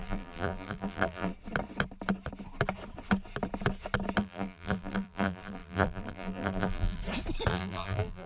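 Irregular knocks and bumps, a few each second, from a moving handheld action camera being jostled, over a steady low hum, with faint voices in the background.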